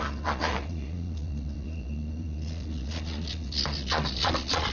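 Kitchen knife slicing and scraping through ripe mango flesh against the skin and cutting board: a few soft strokes about half a second in, then a quick cluster of them near the end, over a steady low hum.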